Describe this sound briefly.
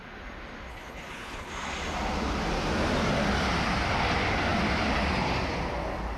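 Grand Central diesel passenger train running through the station at speed without stopping.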